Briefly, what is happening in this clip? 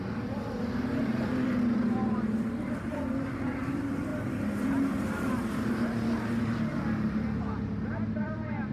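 A field of street stock race cars lapping a dirt speedway track. The engines rise and fall in pitch, swelling loud each time the pack comes past and fading as it moves away, several times over.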